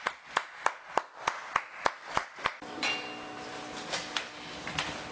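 Hands clapping in a steady rhythm, about three sharp claps a second, stopping about two and a half seconds in; a low steady hum follows.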